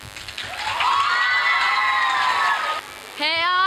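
A crowd of schoolchildren shouting together in one long, drawn-out slogan call that rises and then falls away. A girl's voice starts speaking near the end.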